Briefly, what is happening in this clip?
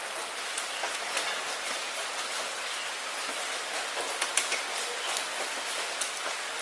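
Steady rain falling on window glass: a constant hiss dotted with many small, sharp taps of single drops striking the pane.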